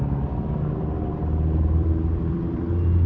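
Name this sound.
engine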